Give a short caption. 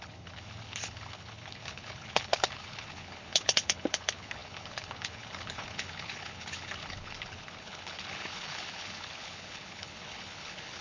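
Cooking over a wood-burning tent stove: a steady hiss of fire and sizzling food, broken by scattered sharp crackles and pops.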